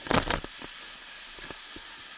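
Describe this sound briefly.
Paintball player's gear rattling and clattering while sprinting to a bunker.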